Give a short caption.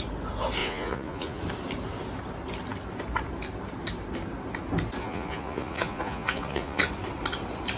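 Close-miked chewing of rice mixed with dal makhani, eaten by hand, heard as many short, irregular wet clicks, with fingers squishing through the food on the plate.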